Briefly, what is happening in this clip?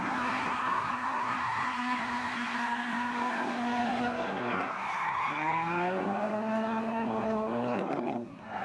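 Mitsubishi Lancer Evolution IX's turbocharged four-cylinder engine revving hard through a drift.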